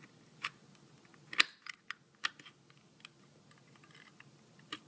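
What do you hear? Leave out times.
Small knife blade pressed into the scored bottom of an aluminium drink can, making irregular sharp clicks and snaps as the thin metal gives way along the scored lines.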